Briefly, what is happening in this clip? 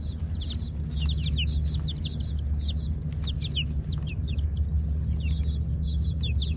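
A group of chicks peeping: clusters of rapid, high, short cheeps over a steady low hum.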